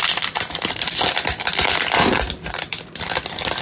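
Pokémon booster pack's foil wrapper crinkling and tearing as it is opened, loudest about two seconds in and dying down near the end.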